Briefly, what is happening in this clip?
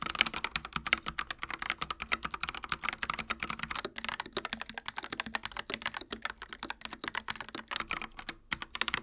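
Continuous typing on several keyboards, one after another: mechanical switches (Akko Jelly Purple, G3ms Sapphire, Kailh Box Black).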